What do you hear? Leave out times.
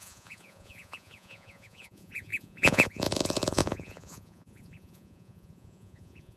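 Indian runner ducklings peeping, many short high calls overlapping.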